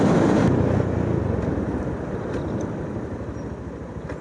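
Riding noise from a motorcycle: wind rushing over the rider's microphone together with the engine and tyres, fading steadily as the bike slows.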